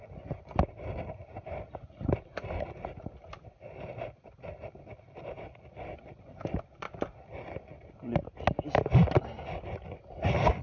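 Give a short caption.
Footsteps and rustling over dry leaf litter and sandy ground, with irregular knocks and thumps from a handheld camera being carried.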